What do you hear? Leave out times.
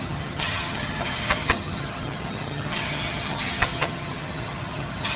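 Steen ST 828 poultry drumstick machine running: a steady low hum.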